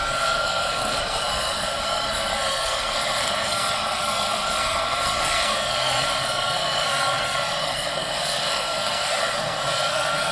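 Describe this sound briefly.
Giant radio-controlled EC-145 scale helicopter with a model gas turbine, in flight: loud, steady turbine and rotor noise.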